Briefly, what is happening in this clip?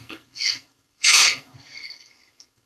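A woman's quick, forceful breaths through the nose or mouth, paced to yoga twists.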